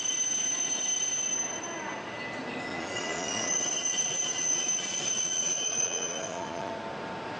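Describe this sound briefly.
Shinkansen train at the station platform: a steady rumble of train running noise with a constant high-pitched whine.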